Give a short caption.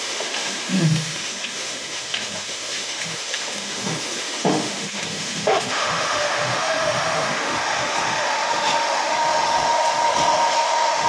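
Fish pieces frying in hot oil: a steady sizzling hiss with a few soft pops and clicks.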